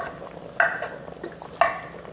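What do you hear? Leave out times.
Kitchen knife chopping cooked ham on a cutting board: a few soft clicks as the meat is picked over by hand.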